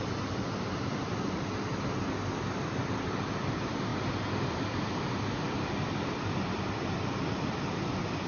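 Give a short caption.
Waterfall rushing as a steady hiss of falling water.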